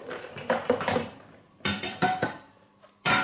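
Stainless steel cooking pot clanking against the steel sink and bowl as it is handled and tipped, about four knocks, the last and loudest ringing on briefly.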